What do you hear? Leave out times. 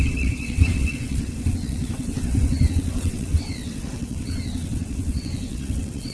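Small birds calling in repeated short, falling chirps.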